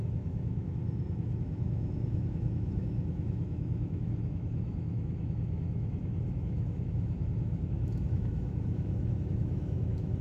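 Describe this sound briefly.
Steady low rumble of a semi-truck's engine and road noise, heard from inside the cab while driving.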